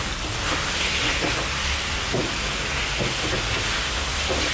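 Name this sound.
frying food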